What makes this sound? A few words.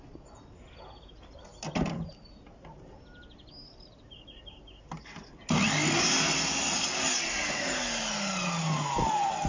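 miter saw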